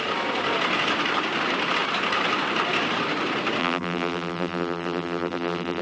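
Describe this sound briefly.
Roller coaster cars running along their track, a loud, steady, dense noise.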